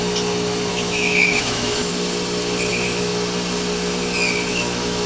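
Small lathe motor running steadily while a hand-held blade scrapes shavings off the spinning iris disc in a few short passes, thinning it down toward its final thickness.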